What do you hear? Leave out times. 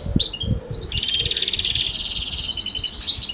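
House finch × canary hybrid singing.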